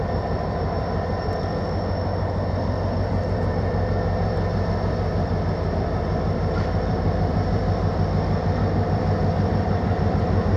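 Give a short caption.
Renfe class 333 diesel-electric locomotive running as it moves slowly along yard tracks with a train of empty wagons.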